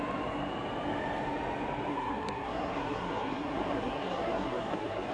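Chennai Metro electric train (Alstom Metropolis) pulling out of the station: a steady rumble of wheels and running gear under a motor whine that rises slowly in pitch as the train picks up speed.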